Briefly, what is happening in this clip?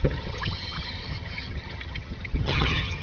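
Water sloshing and splashing around an action camera held at the water surface.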